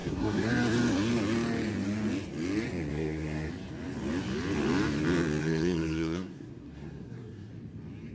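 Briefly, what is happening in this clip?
Motocross bikes racing past, their engines revving up and down with the throttle.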